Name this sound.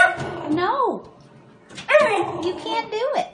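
puppy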